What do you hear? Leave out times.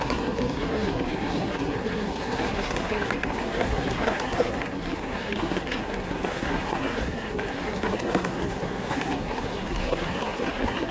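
Steady wind rush on the microphone over the rolling noise of mountain bike tyres on a forest trail, with a few knocks and bumps from the bike now and then.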